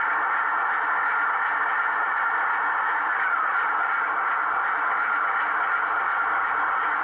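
Sound decoder of an OO gauge model 'Peak' diesel locomotive playing a steady diesel engine idle through the model's small speaker, with the locomotive standing still.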